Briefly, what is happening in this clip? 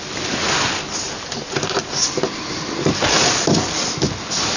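Soft scraping and a few sharp clicks of small parts being handled as the laser pickup is worked out of a CD player's drive mechanism.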